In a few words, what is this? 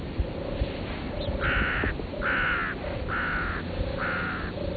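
animal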